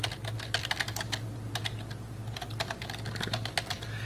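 Computer keyboard being typed on: a quick, irregular run of key clicks as a line of text is entered, over a steady low electrical hum.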